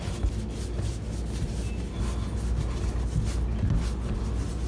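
Hands working portioned bread dough on a work surface: repeated rubbing and scraping, with a single sharp knock about four seconds in.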